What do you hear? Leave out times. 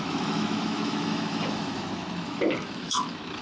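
An engine idling steadily.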